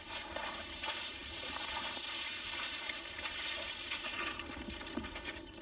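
Dry twigs and leaves rustling and crackling as people push through thorny brush, with a low wind rumble on the microphone. The crackle thins out near the end.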